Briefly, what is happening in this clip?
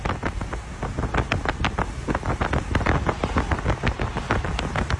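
Wind rushing in through an open car window while driving, buffeting the microphone in rapid, irregular gusts over a low rumble.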